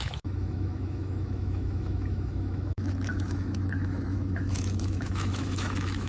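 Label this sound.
food handling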